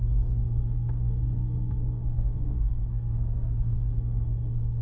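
Steady engine and road rumble of a 4x4 driving on a snow-covered track, heard from inside the cabin.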